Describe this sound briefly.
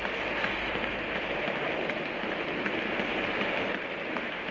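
OO gauge model train, a Class 66 and its cement tank wagons, rolling along the track with a steady rumble and faint wheel clicks.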